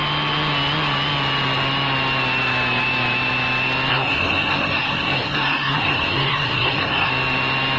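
Quadcopter's electric motors and propellers whirring with a steady high whine, the pitch wavering slightly as the throttle shifts.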